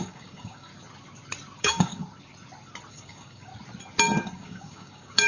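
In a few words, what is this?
cutlery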